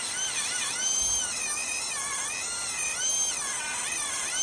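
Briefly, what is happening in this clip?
Rotary tool fitted with a wire wheel brush, cleaning up a steel tie rod end shim.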